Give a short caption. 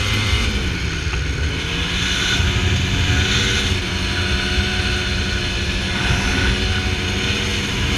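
Dirt bike engine running at a steady cruising throttle, its pitch dipping and coming back up a couple of times, under heavy wind buffeting on the microphone.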